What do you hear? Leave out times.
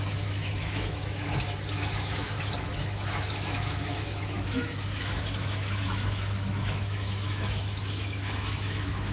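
Aquarium water running steadily, as from a filter return, over a constant low hum from the tank's pump.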